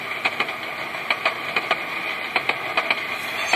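SoundTraxx SoundCar decoder in a model coal car playing its rolling sound through a small speaker, set going by the throttle: wheel clicks over rail joints, mostly in close pairs, every second or less, over a steady rolling noise.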